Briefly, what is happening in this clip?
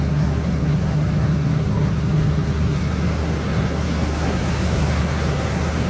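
New Holland TD80D tractor's diesel engine running steadily under load, pulling a disc plough through soil.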